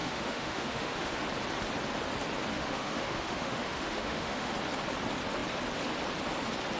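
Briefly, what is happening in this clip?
Heavy rain pouring down steadily on open umbrellas.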